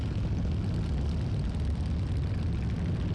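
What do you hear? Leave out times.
Motorcycle engines rumbling loudly and steadily as bikes ride past along the street.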